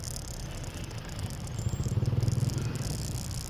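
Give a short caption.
Small motorcycle engine running in town traffic, with rattling and road noise.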